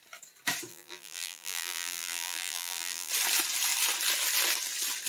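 Blue plastic bubble wrap crinkling and rustling as it is unwrapped by hand, with irregular crackles; it starts just under a second in.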